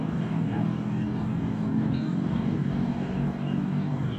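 Steady low drone of a Boeing 747-400 freighter's jet engines passing high overhead, with small birds chirping.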